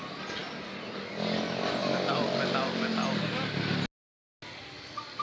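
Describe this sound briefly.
Elevated monorail train passing overhead.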